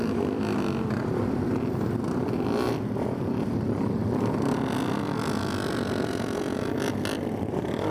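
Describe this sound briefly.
Onboard sound of a tuned Yamaha Mio scooter with a 230 cc four-valve engine, running as it rolls out and accelerates onto the track.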